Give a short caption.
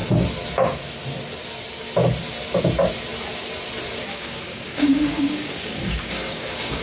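Kitchen tap running steadily into a stainless steel sink while dishes are washed by hand. There is scrubbing and scattered knocks and clatters of a wooden chopping board and dishes against the sink.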